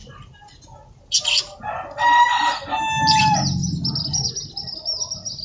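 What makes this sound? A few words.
rooster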